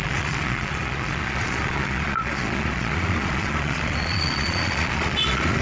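Steady low rumble of street traffic, with one sharp click about two seconds in.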